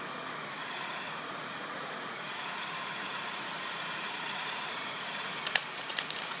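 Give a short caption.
Wheeled forestry harvester running steadily, its engine joined by a steady whine.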